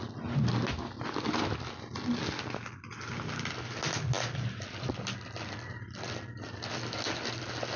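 Plastic courier mailer bag crinkling and rustling as hands work it open, with irregular crackles and a couple of louder crinkles about four seconds in.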